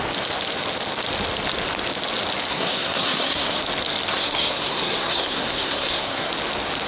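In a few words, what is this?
sizzling meat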